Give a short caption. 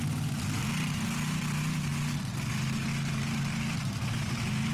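Dirt drag race engines idling steadily with the vehicles staged at the line before a pass: a loud, even engine rumble with no revving.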